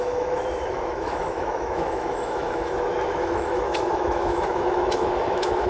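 Onewheel electric board's hub motor whining steadily over the rumble of its tyre rolling on asphalt. The whine drops to a lower pitch about three and a half seconds in, and a few sharp ticks come through.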